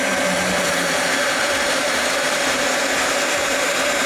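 Hot-air plastic welding gun blowing steadily while speed-welding HDPE rod into a tank seam: a continuous rush of air from its blower with a faint steady whine.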